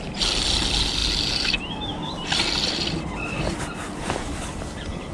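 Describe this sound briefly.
Shimano Stradic 2500 spinning reel working in short spells, several times, as a hooked fish is brought in.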